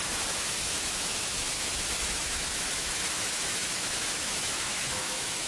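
Oxyhydrogen (HHO) torch flame hissing loudly and steadily, the sound cutting off abruptly near the end.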